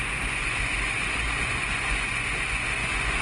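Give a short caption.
Motorcycle cruising at a steady road speed: a constant rush of engine and wind noise that does not change.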